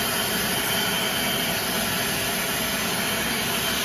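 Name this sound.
hand dryer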